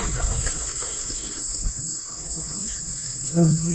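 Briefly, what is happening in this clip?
A steady, high-pitched insect chorus, with scattered faint clicks and knocks beneath it.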